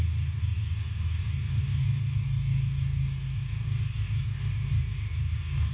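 Cordless drill boring into a wooden workpiece, its motor running steadily under load with a low, even hum.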